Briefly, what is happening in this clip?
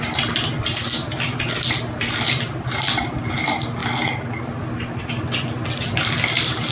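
Kibble rattling and clicking inside a plastic wobbler treat-dispensing toy as a small dog knocks it back and forth, with pieces dropping out and being crunched. The clicks come in irregular clusters with short pauses.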